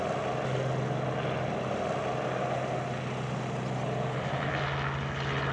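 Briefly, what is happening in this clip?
Robinson R44 light helicopter lifting off and flying away.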